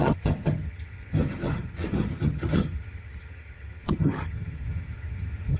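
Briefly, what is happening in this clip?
Hand-held blade sawing and scraping through drywall in quick rough strokes, cutting out a small rectangular opening.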